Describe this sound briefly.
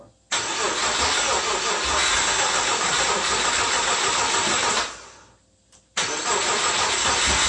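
Subaru EG33 flat-six being cranked on the starter in two attempts.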